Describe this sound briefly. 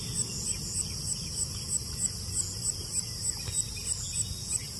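Insects chirping steadily in a high, fast-pulsing trill.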